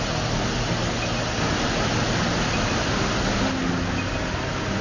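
Waterfall on Multnomah Creek, the rushing water making a loud, steady roar. Its high hiss thins somewhat about three seconds in.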